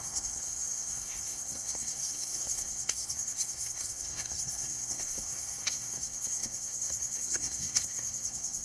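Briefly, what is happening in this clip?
Crickets chirping in a steady, high-pitched, continuous trill, with a few sharp clicks or taps on top.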